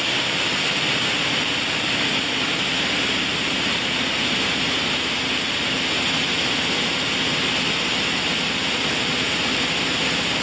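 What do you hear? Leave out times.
Buckwheat grading machine running: grain rattling and sliding over its vibrating sieve screens makes a steady rushing noise, with a low machine hum underneath.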